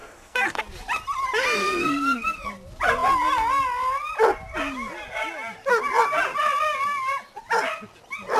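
Young dogs yelping and whining in long wavering cries mixed with short barks, excited in play.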